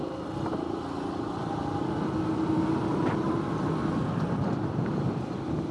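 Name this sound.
motorcycle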